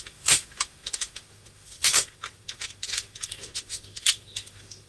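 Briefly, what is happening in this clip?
Plastic Lego Technic parts clicking and clacking as a hand works the model tank's autocannon mechanism.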